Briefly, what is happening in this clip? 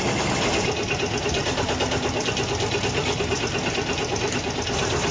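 Large band saw running steadily as logs are cut into short rounds.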